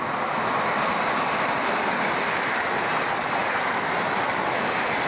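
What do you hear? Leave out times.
Eurostar high-speed train passing through the station without stopping: a rushing roar of wheels on rail and air that builds up and holds.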